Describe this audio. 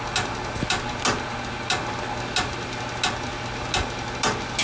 Sound effects > Objects / House appliances
stove clicks
The sound of my old rental stove creaking as the burner heats up. It's rather rhythmic.